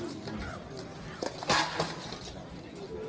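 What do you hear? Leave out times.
Steel swords striking plate armour, helmets and shields in an armored combat bout: sharp metallic clanks that come irregularly, sometimes single and sometimes in quick flurries of several blows, with short lulls between exchanges.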